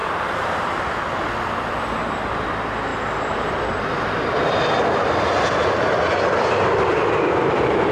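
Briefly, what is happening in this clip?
Boeing 747-400's four jet engines spooling up to take-off power.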